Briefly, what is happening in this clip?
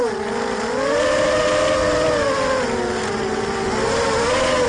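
Motors and propellers of a 250-size FPV racing quadcopter whining, heard from its own onboard camera, the pitch rising and falling with the throttle.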